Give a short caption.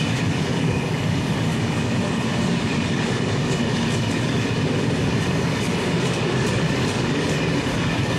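A rake of SNCF Corail Intercités passenger coaches rolling past at speed.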